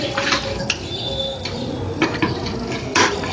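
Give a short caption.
Steel spoon clinking against a steel plate and small bowls while fruit salad is spooned out. There are a few sharp clinks.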